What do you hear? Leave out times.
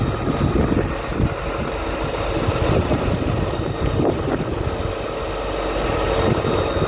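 A fire engine's engine running steadily at its pump, a constant drone under a low rumble of wind on the microphone. Scattered short crackles come through it.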